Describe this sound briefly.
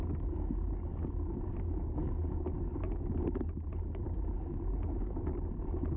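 Mountain bike riding a dirt track, heard through an action camera's microphone: a steady low rumble of wind buffeting and tyres on gravel, with scattered small clicks and rattles from the bike.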